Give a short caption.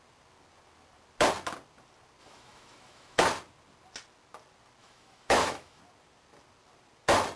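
A punch (a leather punch used as a center punch) struck through pegboard holes into plywood, marking shelf-pin hole positions.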